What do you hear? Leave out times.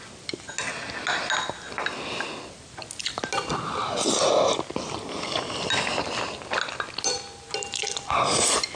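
Chewing and mouth sounds of someone eating soft braised catfish with rice: a steady run of short smacks and clicks, with chopsticks now and then tapping a ceramic rice bowl.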